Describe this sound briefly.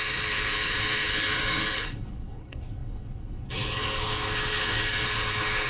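A Philips BT1232/15 battery beard trimmer runs with a steady electric buzz while trimming forearm hair.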